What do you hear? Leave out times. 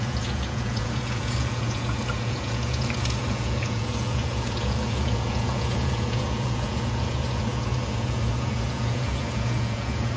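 A few pieces of chopped shallot deep-frying in hot oil in a steel wok, sizzling with scattered small pops, over a steady low hum.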